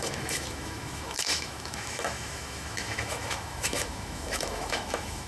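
Hand wire stripper working on the ends of small insulated wires, stripping off about an eighth of an inch of insulation: a string of sharp clicks and snaps from the tool's jaws, the loudest about a second in.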